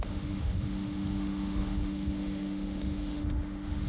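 Wind buffeting the microphone as an uneven low rumble, under a faint steady hum, with a single click just after the start.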